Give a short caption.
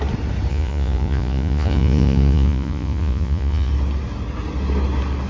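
Road traffic passing close by.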